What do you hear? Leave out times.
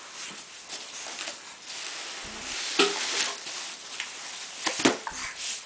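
A baby's short vocal sounds, little grunts and squeals, come a few times over the rustle of tissues being pulled from a tissue box.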